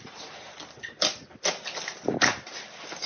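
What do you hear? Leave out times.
Hands poking and pressing slime, giving a run of sharp, sticky clicks and pops.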